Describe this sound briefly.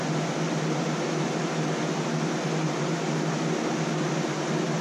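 Steady whirring rush of room cooling fans with a constant low hum, unchanging throughout, with a few faint light clicks.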